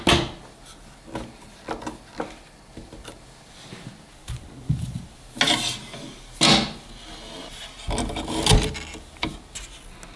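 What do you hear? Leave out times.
Electric meat slicer being handled and set up.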